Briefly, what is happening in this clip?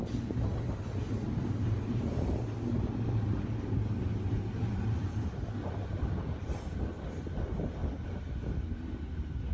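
Electric trains running into a station.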